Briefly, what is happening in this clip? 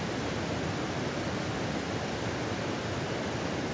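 Steady rush of water pouring over the broad rock ledge of Fukiware Falls, a wide, low curtain waterfall.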